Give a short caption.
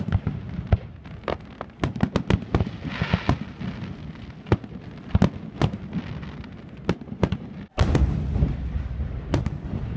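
Fireworks display: aerial shells launching and bursting in quick succession, many sharp bangs over a continuous low rumble. The sound breaks off briefly several times.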